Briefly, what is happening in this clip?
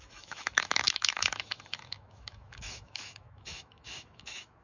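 Rust-Oleum 2-in-1 filler and sandable primer spray can hissing as the helmet is sprayed.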